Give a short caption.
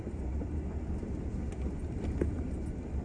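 Off-road vehicle driving along a gravel track: a steady low rumble of engine and tyres.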